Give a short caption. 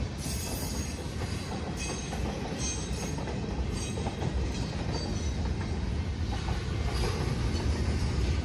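Freight cars rolling past at close range on steel wheels.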